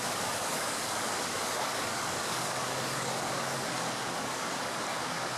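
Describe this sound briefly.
Soča river water rushing at a steady, even level, a continuous hiss of fast-flowing water.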